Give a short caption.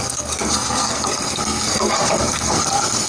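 Buttermilk-batter pua (sweet fritters) deep-frying in hot oil in a kadhai: a steady sizzle and crackle, with a few light clicks now and then.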